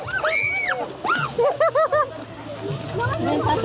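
Children's excited voices in a scramble for piñata candy: a long high-pitched squeal near the start, then three short repeated shouts about two seconds in, over general chatter.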